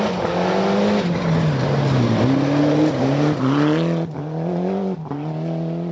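Rally car engine on a gravel stage, the note sinking as the car slows into the corner, then rising again about two and a half seconds in and climbing in short steps with quick gear changes as it powers out and away, over the hiss of loose gravel under the tyres.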